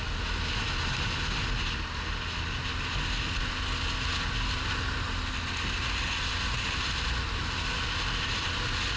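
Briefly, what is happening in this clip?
ATV engine running under way, with wind rushing over the microphone.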